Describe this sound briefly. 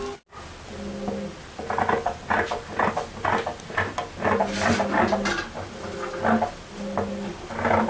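Large tailoring scissors snipping through cotton blouse fabric, many short crunching cuts in quick runs.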